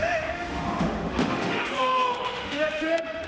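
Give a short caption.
Players shouting and calling to each other in a large indoor hall, with the thuds of a futsal ball being kicked and bouncing on the wooden floor.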